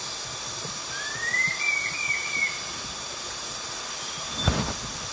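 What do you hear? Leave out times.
Red-tailed laughingthrush singing.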